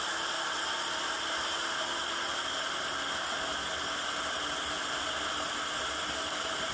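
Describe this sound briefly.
Racing go-kart engine running flat out, heard from an onboard camera on the kart, with its pitch rising and falling as it revs through the corners. A steady rushing noise runs under it.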